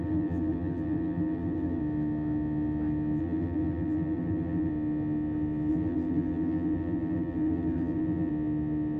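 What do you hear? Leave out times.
Airbus A321 jet engines and airflow heard from inside the passenger cabin during the climb after takeoff: a steady drone with a strong low hum and a thinner whine above it.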